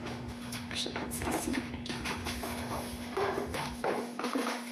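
Boon Grub high chair harness straps being worked through the slots of the plastic seat shell: soft rustling of the straps, with a few sharp clacks as the plastic buckles knock against the seat, once about three and a half seconds in and a couple more near the end. A faint steady hum runs underneath.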